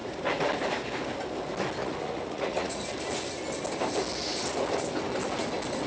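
Argo Parahyangan passenger train running at speed, heard from inside the carriage: a steady rumble of wheels on the track, broken by a few sharp knocks and clacks, the strongest about half a second in.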